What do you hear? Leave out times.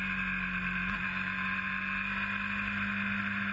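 Sports motorcycle engine running hard on track, with steady wind rush. The revs hold fairly even, dip a few times.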